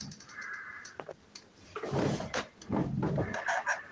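Plastic toy-train parts being handled and fitted by hand: light clicks and scrapes, with two louder rustling, scraping bursts around the middle.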